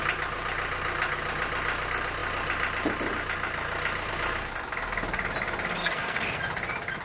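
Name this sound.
diesel engine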